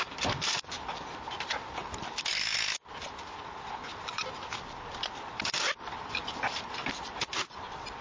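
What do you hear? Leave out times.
Irregular light metallic clinks, jingles and scrapes.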